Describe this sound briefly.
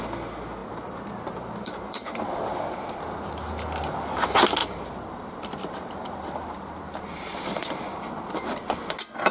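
Scattered light metallic clicks and clinks of hand tools, locking pliers and a Torx bit, working the cover screws of a diesel vacuum pump.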